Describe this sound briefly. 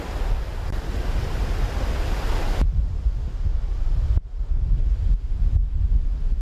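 Waves washing onto a beach with wind rumbling on the microphone.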